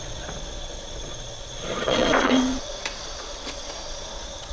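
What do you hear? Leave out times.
Steady machine hum of a sangak bread oven and bakery.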